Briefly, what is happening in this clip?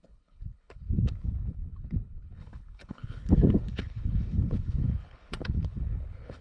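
Irregular gusts of wind rumbling on the microphone, with crunching footsteps on gravel and snow.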